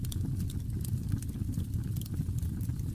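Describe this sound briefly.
Steady low rumble with many scattered crackles and pops throughout.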